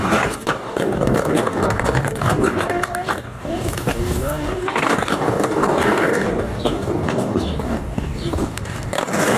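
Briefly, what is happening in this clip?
Skateboard wheels rolling on concrete, with the clack of the board hitting and landing over several attempts.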